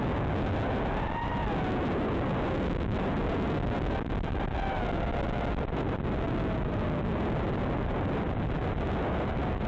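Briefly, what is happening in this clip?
FPV quadcopter's brushless motors and propellers, heard from the drone's own onboard feed: a loud, steady rush of prop wash and wind under a motor whine that rises and falls in pitch with the throttle.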